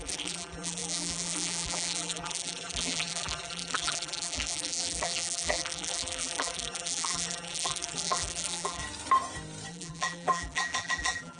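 Sliced chilies, garlic and shallots sizzling in a hot wok as a wooden spatula stirs them, the sizzle dying down once the heat is off. From about nine and a half seconds in, a run of clicks and taps as the spatula scrapes them out into a stone mortar, with one loud knock near the end.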